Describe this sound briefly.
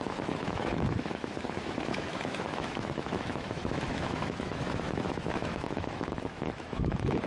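Heavy rain pouring onto forest leaves and ground: a dense steady hiss full of close drops ticking.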